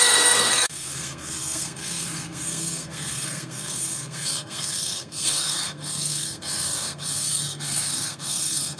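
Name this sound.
sanding cloth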